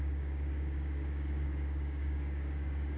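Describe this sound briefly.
Large diesel engine idling, a steady low drone.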